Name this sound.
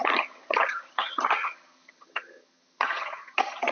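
animal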